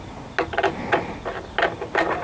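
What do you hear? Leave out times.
An irregular run of small, sharp clicks and taps: stainless steel studs being handled and run in finger tight by hand into a snorkel body.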